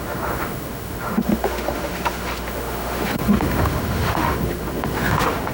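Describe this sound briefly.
Outdoor field ambience.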